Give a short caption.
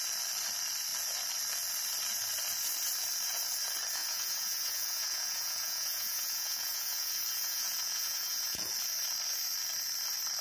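Electric welding arc burning in one continuous run, a steady even hiss.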